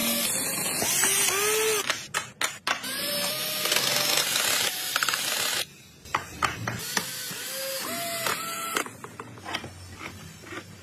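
Cordless drill driving small screws into a wooden wheel hub, its motor spinning up and down in several short runs, pitch rising and falling with each run, with sharp clicks between runs. Near the end, lighter clicks and knocks of wooden parts being handled.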